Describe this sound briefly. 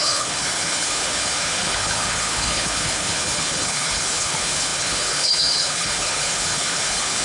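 Four-spindle wood CNC router running and cutting board: a steady whine and machining noise.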